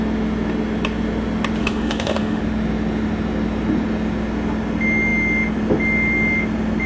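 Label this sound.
microwave oven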